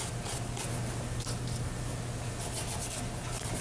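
Wide flat paintbrush stroking acrylic paint across the painting's surface: a few short, soft scratchy brush strokes, faint, over a low steady hum.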